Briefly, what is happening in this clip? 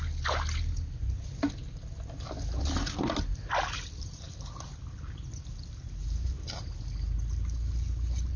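Hands splashing and scooping in shallow muddy water, with water dripping and trickling, in irregular bursts. A few sharp clicks or knocks stand out.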